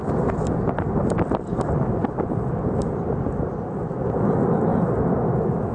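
Lava fountain at the main vent of the La Palma volcano, a steady deep rumble of erupting gas and lava with sharp cracks and pops in the first half. It gets a little louder about four and a half seconds in.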